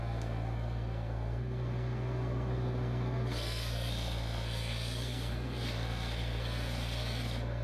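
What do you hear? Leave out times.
Mini hydraulic excavator with a saw head at work, its diesel engine running steadily with a constant low hum.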